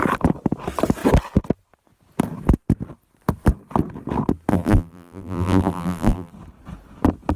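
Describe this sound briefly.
Close handling noise: bursts of knocks, taps and rubbing right at the microphone, in three spells with quieter stretches between them.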